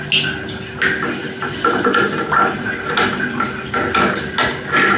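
Small metallic clicks and taps, irregular and about every half second, as a brass diverter part is turned by hand into the chrome body of a wall mixer tap.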